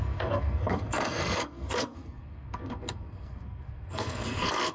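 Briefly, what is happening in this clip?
Ratchet and bolts being worked on a transmission mount bracket.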